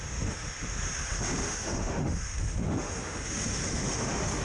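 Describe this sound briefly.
Wind buffeting the microphone of a camera carried by a kite skier moving at speed.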